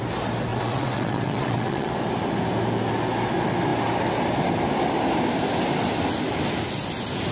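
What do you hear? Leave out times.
Class 73 electro-diesel locomotives pulling away and fading into the distance.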